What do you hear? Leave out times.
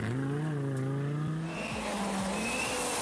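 Rally car engine at racing speed, its revs rising and falling again and again as it accelerates, shifts gear and slows for corners.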